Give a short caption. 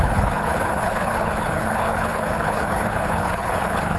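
Blade 350QX quadcopter's brushless motors and propellers buzzing steadily in flight.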